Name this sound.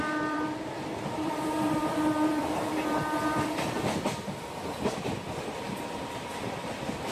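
train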